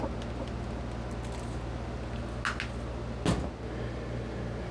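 Handling sounds on a stainless-steel prep table: two sharp clicks in quick succession about two and a half seconds in, then a duller knock, over a steady low hum.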